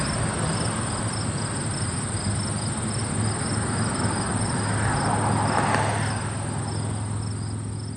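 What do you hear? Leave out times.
Steam locomotive No. 7470, an 0-6-0, working past with a freight train.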